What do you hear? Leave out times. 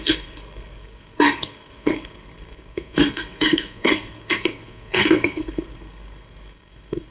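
Screwdriver turning a terminal screw on a plastic lamp holder: a string of short, irregular clicks and scrapes as the tip works the screw head.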